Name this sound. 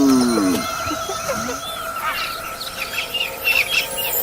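hyena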